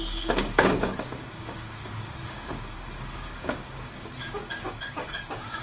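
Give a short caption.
Whiteboard being wiped clean by hand.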